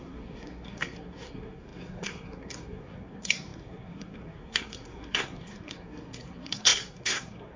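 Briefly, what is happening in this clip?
Close-miked chewing of pork hock and rice: wet, irregular mouth clicks and lip-smacks.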